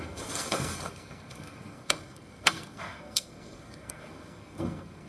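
Metal cooking tongs clicking against a pot, four sharp clicks spread over a few seconds, with softer handling noises from turning the food in the broth between them.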